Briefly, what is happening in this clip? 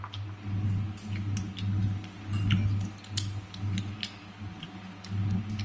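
Crisp green mango slices being chewed and handled: irregular small crunches and clicks.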